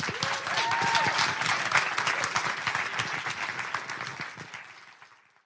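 Audience applauding at the end of a short talk, with a brief cheer about half a second in; the clapping fades out near the end.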